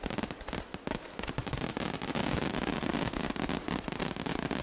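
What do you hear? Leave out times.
Aerial fireworks shells bursting in rapid succession, with dense crackling and popping.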